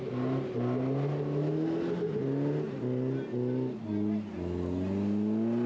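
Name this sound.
truck engine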